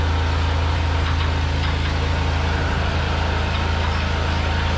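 Engine of a high-pressure sewer jetter running steadily, an even low hum that does not change, driving the water through the hose being fed into a blocked rain pipe.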